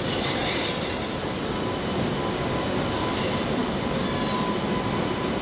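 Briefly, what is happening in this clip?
Indian Railways WAP-7 electric locomotive and its train pulling slowly into a platform.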